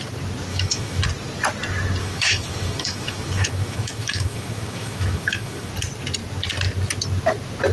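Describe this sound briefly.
Irregular small clicks and taps of plastic toy-train parts, screws and a screwdriver being handled and set down.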